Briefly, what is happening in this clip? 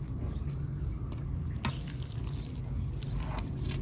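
A steady low rumble with a few sharp clicks and knocks scattered through it.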